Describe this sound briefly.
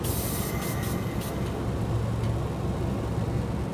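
Kumamoto Electric Railway 6000 series electric train pulling away from the platform: a steady low rumble of motors and wheels on the rails.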